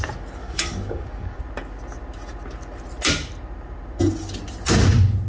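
Electrical breaker panel being worked by hand: the metal panel door's latch and door clicking open, then circuit breakers being switched back on. There are a few light clicks, a sharp snap a little past halfway, and a louder, heavier thud about four and a half seconds in.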